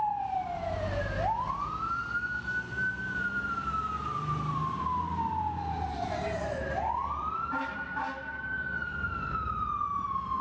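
Fire engine siren wailing: each cycle climbs quickly, then slides slowly back down, with a new rise about every five seconds.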